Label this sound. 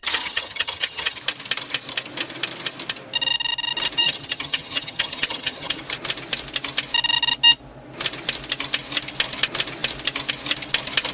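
film projector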